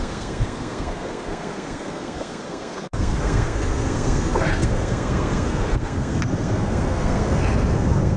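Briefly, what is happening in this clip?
Surf washing up on a sandy beach, with wind buffeting the microphone as a heavy low rumble.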